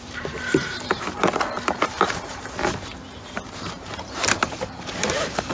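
Vehicle seat belt webbing rustling and sliding as it is fed through a car seat's belt path, with scattered small clicks and knocks from the belt's metal latch plate and the seat's plastic shell.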